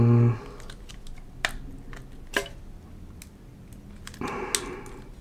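A few faint, sharp clicks and taps, spaced about a second apart, as hands handle and turn over the small plastic body of a dashcam.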